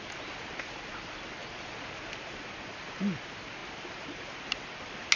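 A metal spoon clicking against a stainless sierra cup a few times, sharpest twice near the end with a brief ring, over a steady hiss. A short low 'mm' from the eater about three seconds in.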